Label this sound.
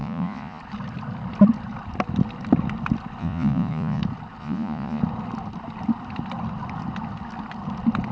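underwater water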